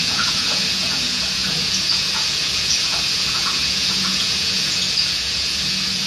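A steady hiss throughout, with faint soft rustles and light ticks every second or so as a cat noses through clothes in a laundry basket.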